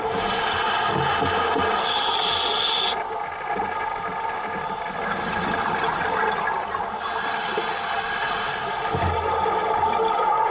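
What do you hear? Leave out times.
Scuba diver's breathing through a regulator, heard underwater.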